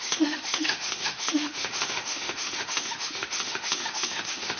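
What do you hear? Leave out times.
Plastic manual hand pump drawing air out of a vacuum storage bag through its valve: quick repeated pumping strokes with rushing air and plastic rubbing, in two long spells with a short pause between them.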